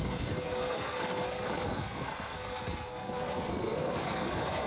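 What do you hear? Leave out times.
Rescue helicopter hovering overhead during a long-line rescue, its rotor and turbine running steadily.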